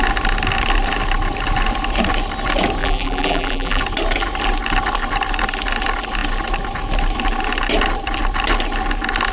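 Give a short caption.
Mountain bike rolling over a gravel forest road: steady tyre noise on the loose stones, with frequent knocks and rattles as the bike goes over bumps.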